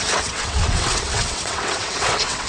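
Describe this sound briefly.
A large puppy playing with a rope-and-ball toy on grass: paw steps, scuffling and the toy being mouthed and chewed.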